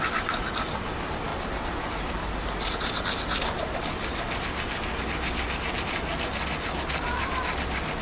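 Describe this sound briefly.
Manual toothbrush scrubbing teeth through a mouthful of toothpaste foam: faint, rapid back-and-forth brushing that keeps up steadily.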